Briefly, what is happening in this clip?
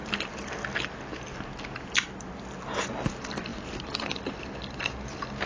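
Close-miked eating: biting and chewing a boiled egg and chicken pastil with rice, with many small wet mouth clicks, and fingers pressing and mixing the rice on a banana leaf. A faint steady hum lies underneath.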